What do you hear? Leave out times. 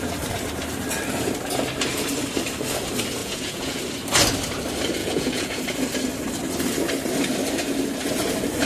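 A flock of racing pigeons crowding and flapping their wings at their feed, with some cooing.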